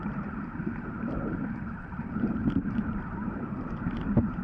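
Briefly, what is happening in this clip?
Underwater recording: a steady, muffled rush and gurgle of water around the camera housing that swells and fades, with scattered sharp clicks.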